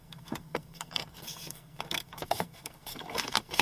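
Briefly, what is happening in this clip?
Hands pressing, poking and tapping the interior trim of a 2004 Cadillac XLR, giving many small clicks, creaks and squeaks of plastic panels and leather.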